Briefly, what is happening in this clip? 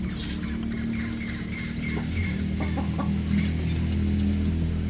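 Farmyard chickens clucking.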